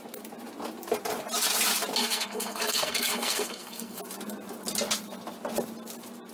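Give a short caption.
Large paper sheets rustling against a wall while pieces of tape are torn off and pressed on.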